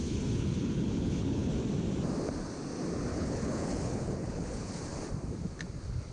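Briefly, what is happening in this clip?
Ocean surf breaking and washing up the beach, mixed with wind buffeting the microphone.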